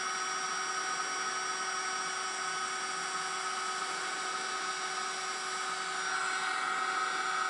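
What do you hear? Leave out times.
Cordless heat gun running steadily.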